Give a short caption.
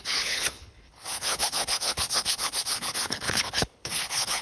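Plywood being sanded by hand.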